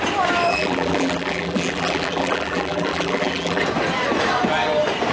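Train of passenger coaches rolling past close by, a steady rumble of steel wheels on the rails.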